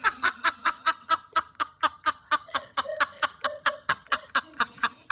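Laughter: a long, unbroken run of rapid, even 'ha' pulses, about five a second.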